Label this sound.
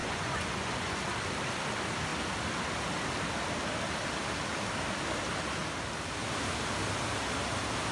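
waterfall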